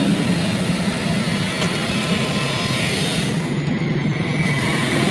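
A running engine gives a steady drone with a constant hiss over it. The hiss thins briefly a little past the middle.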